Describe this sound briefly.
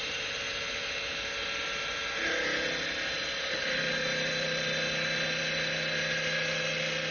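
Automatic CNC wood-turning machine running: a loud, steady mechanical whine with several held tones over a high hiss.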